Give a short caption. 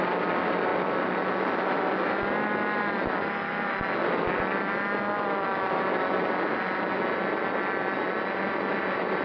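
Multirotor drone's electric motors and propellers whining in flight, heard from the camera mounted on the drone itself.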